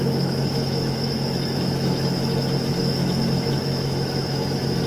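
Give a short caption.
Milling machine running, a small end mill cutting an aluminium block held in a machine vise: a steady mechanical hum with a thin high whine.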